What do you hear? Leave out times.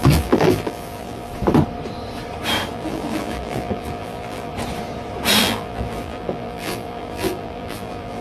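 Scattered knocks and clicks from a MIG welding gun and welding helmet being handled over a car's sheet-metal trunk floor, over a steady hum.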